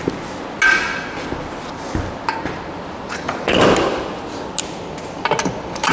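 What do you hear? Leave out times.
Cordless power driver sinking lag screws through the base of an aluminum railing post.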